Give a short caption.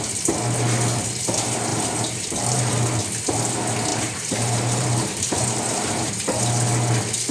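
Maytag MVWX655DW1 top-load washer agitating a load of dish towels in deep water, heard from inside the drum: water sloshing and churning.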